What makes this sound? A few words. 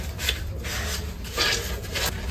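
water tap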